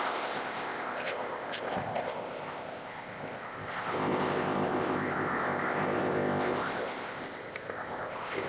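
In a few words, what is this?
sea waves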